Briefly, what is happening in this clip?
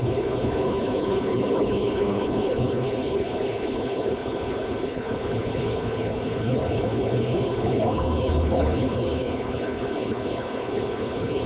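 CNC milling machine engraving an aluminum bar with a fine pointed cutter: a steady high-pitched whine over a hum.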